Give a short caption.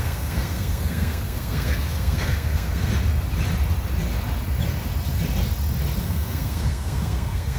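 Empty railroad flatcars rolling past on the rails: a steady low rumble of wheels on track, with faint irregular clicks.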